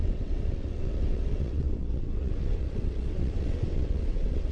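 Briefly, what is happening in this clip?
BMW F650 GS Twin's parallel-twin engine running while riding, heard from on the bike over a constant low rumble.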